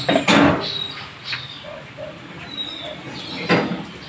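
Pool balls clack once sharply about half a second in on a billiard table, with a few fainter knocks later. Birds call in the background, including soft low coos and a brief high chirp.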